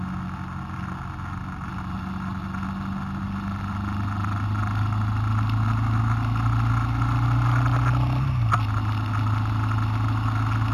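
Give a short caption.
Car engine and road noise heard from inside the cabin while driving.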